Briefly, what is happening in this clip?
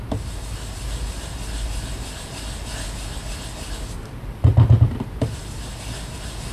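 A small round foam ink dauber tapped rapidly on paper over a cutting mat to pounce ink through a stencil.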